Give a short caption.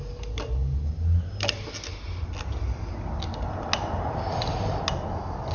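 Irregular light metallic clicks and clinks of a copper cylinder head gasket being worked down over the steel head studs onto the engine block.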